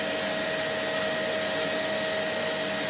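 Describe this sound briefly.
Vacuum cleaner motor spinning up with a rising whine, running steadily at a high pitch with two brief dips in speed.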